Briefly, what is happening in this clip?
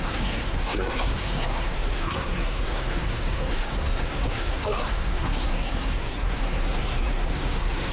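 Lake water lapping and sloshing softly around a float tube as it moves, with a few brief light splashes scattered through and a faint steady high hum underneath.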